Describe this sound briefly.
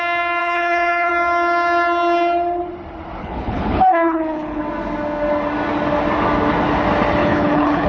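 Indian Railways WAP-7 electric locomotive's air horn sounding a long steady multi-tone blast.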